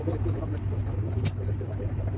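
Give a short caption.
Raw chicken wings being handled and snipped with kitchen scissors on a cutting board: faint wet handling noises and a few short clicks.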